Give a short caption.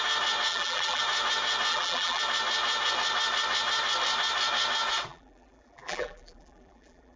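Hamilton Beach Smooth Touch electric can opener running as it turns a can and cuts along its seam.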